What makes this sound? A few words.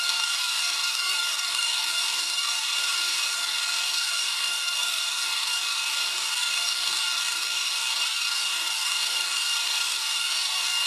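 lathe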